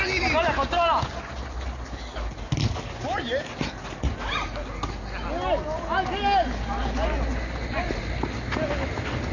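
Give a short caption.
Distant shouts and calls of players during an outdoor football game, with scattered sharp knocks.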